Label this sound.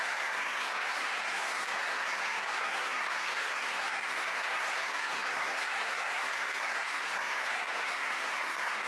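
applause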